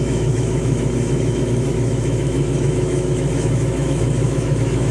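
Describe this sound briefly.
Vortech-supercharged Hemi V8 of a Dodge Challenger idling with a steady low rumble while staged.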